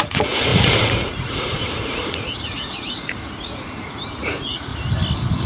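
Outdoor field ambience with small birds chirping in the background, a cluster of short calls about halfway through. A couple of sharp metallic clicks right at the start are the tail end of a bolt-action rifle's bolt being worked between shots.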